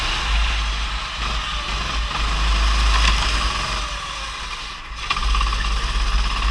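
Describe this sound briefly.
Rental go-kart's petrol engine running under throttle on a wet track, heard from the kart's onboard camera with heavy wind rumble on the microphone.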